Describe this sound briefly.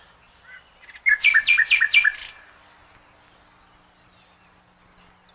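Indian palm squirrel calling.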